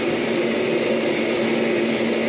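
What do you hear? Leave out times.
Kirby upright vacuum running in its carpet shampoo configuration, its motor giving a steady, unbroken whine with a constant low hum as the shampoo head is worked back and forth over carpet to scrub it.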